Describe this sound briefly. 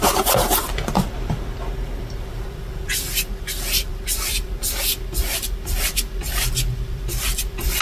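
Paintbrush working acrylic paint.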